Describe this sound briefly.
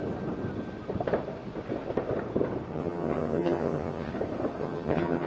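Distant Fourth of July fireworks going off, a near-continuous crackle of overlapping pops and bangs.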